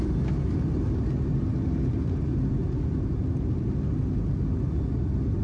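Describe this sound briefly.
Boeing 757-200 cabin noise: a loud, steady low rumble of the jet engines and airflow.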